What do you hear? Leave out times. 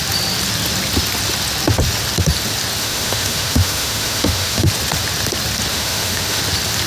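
Steady rain falling, an even hiss, with single heavier drops landing close by now and then as short, sharp plops.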